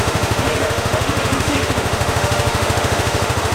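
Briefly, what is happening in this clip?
Honda Forza 300 scooter's single-cylinder four-stroke engine idling through its stock muffler with a fast, even exhaust beat.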